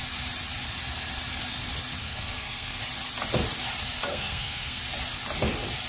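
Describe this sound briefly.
Diced tomatoes and onion frying in a pan with a steady sizzle. A wooden spoon stirs them.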